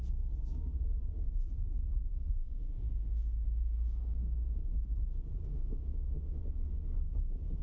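Steady low rumble of road and engine noise inside the cabin of a first-generation Ford Figo petrol hatchback cruising at speed.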